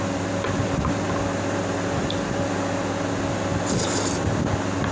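Eating chicken rice porridge with a metal spoon: a few light clicks of the spoon in the bowl, then a short slurp from the spoon about four seconds in, over a steady background hum.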